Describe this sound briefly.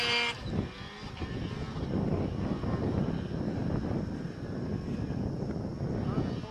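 Two-stroke mountain snowmobiles running hard through deep powder, engine pitch sweeping up and down as the throttle is worked and the sleds carve around.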